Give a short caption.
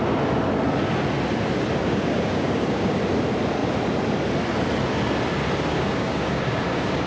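Steady cabin noise of a small aircraft in flight: engine and airflow make a constant rushing drone, with faint steady tones coming and going in it.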